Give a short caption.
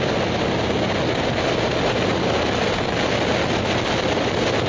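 Motorcycle engine running steadily at cruising speed, heard under a constant rush of wind on the onboard microphone.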